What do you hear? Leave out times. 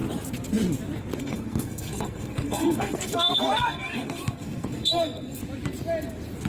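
A basketball bouncing several times on an outdoor hard court, in separate sharp thumps, with players and spectators calling out over it.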